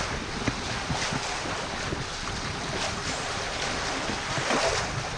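Wind buffeting the microphone over water rushing and splashing along the hull of a sailing catamaran under way.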